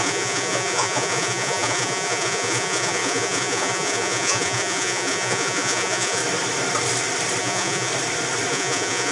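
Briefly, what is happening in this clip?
Steady hum and hiss of stovetop cooking, with a dozen or so light knocks of a wooden spatula against the pans as food is stirred.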